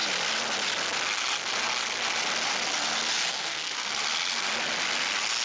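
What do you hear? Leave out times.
Several four-cylinder compact cars' engines revving hard together, loud and continuous, their pitches rising and falling over one another as the cars push and spin their wheels in the dirt.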